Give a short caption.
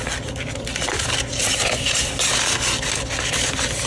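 Paper bills and the plastic envelopes of a cash binder rustling and crinkling in the hands as the binder pages are turned, with small scattered crackles and clicks.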